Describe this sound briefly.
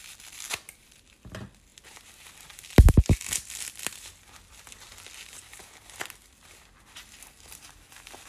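Packaging wrap around nail polish bottles being unwrapped by hand, with repeated crinkling, crackling and tearing.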